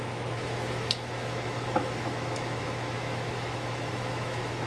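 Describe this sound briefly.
Steady hum of a vent fan, with a few short clicks and knocks as hot canning jars are lifted out of the water-bath canner with a jar lifter and set down on a wooden board.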